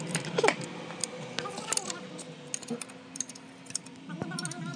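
Irregular metallic clicks and clinks of a spanner working the bolts as an EGR body is fitted to a diesel engine, over a low steady hum.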